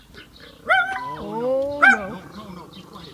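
Italian greyhound barking in high-pitched yips: a sharp one about half a second in, a drawn-out gliding whine-like bark, and a loud sharp yip about two seconds in.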